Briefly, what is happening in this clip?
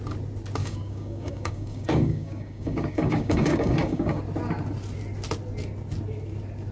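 Old leather sole being pried and torn off a shoe with cobbler's pincers.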